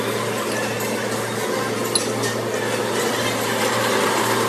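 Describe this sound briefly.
Restaurant dining-room ambience: a steady low hum with an even background haze, faint chatter and a few light clinks of tableware.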